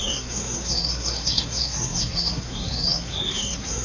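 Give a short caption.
Birds chirping and singing.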